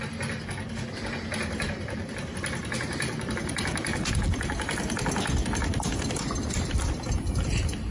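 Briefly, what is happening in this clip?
Ceiling fans running.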